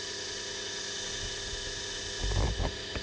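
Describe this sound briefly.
Milling machine's spindle motor running with a steady hum while it spins an edge finder.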